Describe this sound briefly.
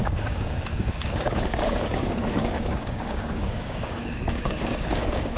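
Mountain bike riding a dirt single-track trail: wind buffeting the action camera's microphone over a steady rumble of tyres and frame, with scattered sharp knocks and rattles from bumps in the trail.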